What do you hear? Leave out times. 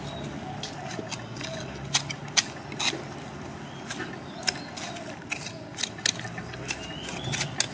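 A siren-like wail that dips, climbs sharply.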